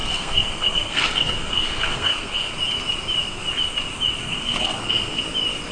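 Night insects chirping in a steady pulsed trill of about three pulses a second, with a few faint clicks.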